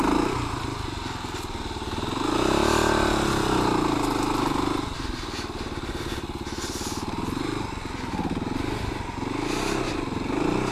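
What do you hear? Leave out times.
Kawasaki KLR250 dual-sport motorcycle's single-cylinder four-stroke engine running at low trail speed, its revs rising and falling again and again with the throttle. Occasional knocks and clatter come from the bike crossing rocks and roots.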